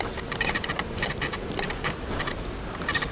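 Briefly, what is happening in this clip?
Footsteps crunching and scuffing over grit and debris on a bare floor, a run of irregular small clicks and scrapes.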